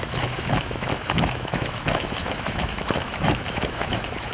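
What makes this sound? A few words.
footsteps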